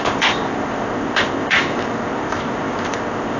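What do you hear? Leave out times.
Sharp plastic clicks and taps from a Toshiba laptop's case parts being pried and handled with a small screwdriver: a few scattered clicks.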